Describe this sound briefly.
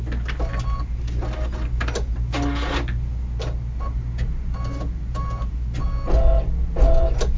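Small clicks, knocks and short blips from a Brother Luminaire embroidery machine as its empty bobbin is changed, over a steady low hum.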